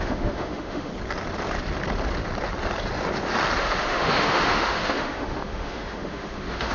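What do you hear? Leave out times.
Skis scraping and hissing over packed, tracked snow, swelling several times, over a steady low rumble of wind buffeting the action camera's microphone.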